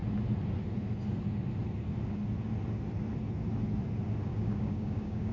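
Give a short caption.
Cabin noise of a Boeing 777 airliner taxiing: a steady low hum and rumble from the engines at taxi power and the rolling aircraft.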